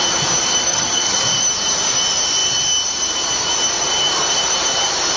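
Steady, loud machinery noise in the machinery space of a steam-powered Knox-class frigate, with a constant high-pitched whine running through it.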